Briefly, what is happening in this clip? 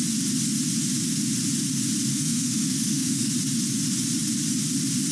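Steady hiss with a low hum underneath, the background noise of a voice recording in a pause without speech.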